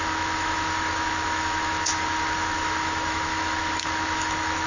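A few sharp computer mouse clicks, one about halfway through and several more near the end, over a steady electrical hum and hiss.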